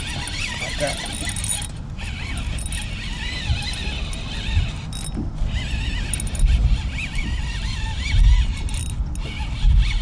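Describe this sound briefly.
Spinning reel being cranked steadily on a lure retrieve, its gears giving a squeaky, wavering whir that stops briefly a few times.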